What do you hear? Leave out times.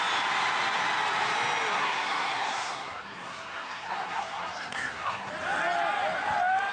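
Football stadium crowd cheering during kickoff returns.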